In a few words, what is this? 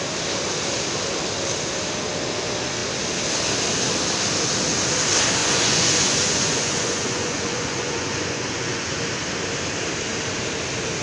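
ocean surf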